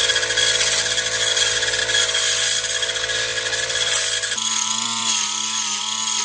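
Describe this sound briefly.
Small engine of a backpack brush cutter running steadily while cutting weeds, its pitch wavering slightly.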